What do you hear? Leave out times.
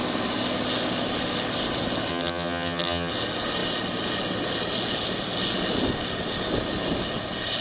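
John Deere 9860 STS combine harvester cutting and threshing wheat under load, its straw chopper throwing out residue.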